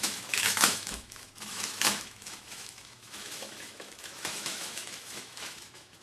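Clear plastic wrapping crinkling and rustling as it is pulled off a robot vacuum cleaner, in irregular crackles, loudest about one and two seconds in, fading near the end.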